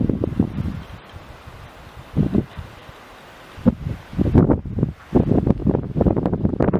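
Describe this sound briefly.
Wind buffeting the camera microphone in loud, irregular low rumbling gusts: two spells.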